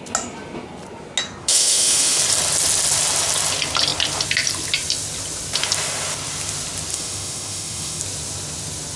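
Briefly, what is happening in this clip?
Metal spoon clinking and scraping against a stainless steel mixing bowl as a spicy dressing is stirred.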